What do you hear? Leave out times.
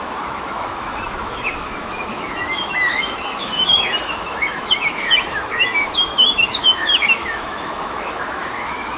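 Small songbirds chirping and twittering in two lively spells over a steady background hiss, with a few faint ticks in between.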